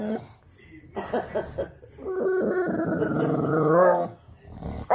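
English bulldog vocalizing in drawn-out, pitched moans: one tails off about half a second in, a few short ones follow, then a long moan that rises at its end, and a brief loud one near the end. The dog is complaining to have a dropped toy fetched for it.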